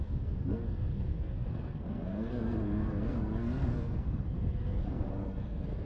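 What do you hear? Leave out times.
Motocross bike engine revving hard as it is ridden round the track, pitch climbing and falling with each throttle change and gear shift.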